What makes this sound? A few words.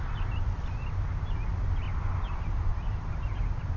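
wind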